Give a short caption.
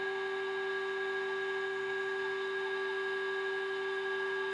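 Steady, unwavering audio test tone from a Roberts Rambler transistor radio's speaker: the signal generator's modulated 470 kHz IF signal, demodulated while the IF transformers are trimmed for peak output, and now close to peak.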